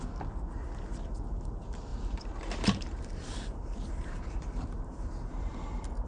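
Hands handling a bundle of loose wiring-harness wires: faint rustling and light clicks, with one sharp knock about two and a half seconds in, over a steady low hum.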